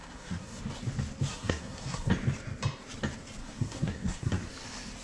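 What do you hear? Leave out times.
Rag wiping degreaser and dirt off small-engine parts: irregular rubbing strokes with light knocks as the parts are handled.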